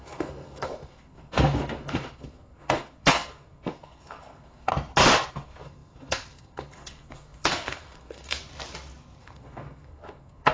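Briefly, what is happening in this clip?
Handling of a sealed hockey-card tin and its inner cardboard box. Plastic wrap crinkles and is cut with a knife, and the metal tin, its lid and the box knock and click irregularly as they are opened and set down on the counter.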